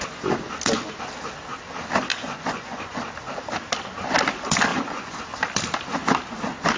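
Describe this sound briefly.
A Belgian Malinois panting.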